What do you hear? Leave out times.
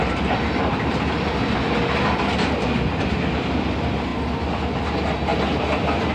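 Loaded freight cars rolling past on the rails: a steady rumble of steel wheels, with a few sharp clicks as the wheels cross rail joints.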